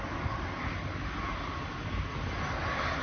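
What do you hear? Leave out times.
British Airways Airbus A319 jet passing over on final approach: its engine noise.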